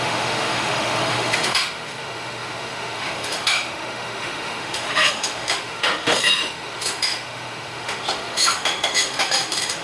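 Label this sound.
wrench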